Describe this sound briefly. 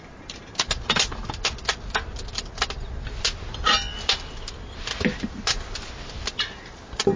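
Camping gear being unpacked from the back of a car: a string of sharp clicks, knocks and clinks of hard cases and metal items being handled and set down.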